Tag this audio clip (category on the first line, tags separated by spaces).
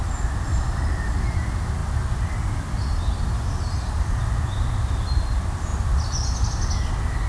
Soundscapes > Nature
raspberry-pi soundscape field-recording meadow phenological-recording nature natural-soundscape alice-holt-forest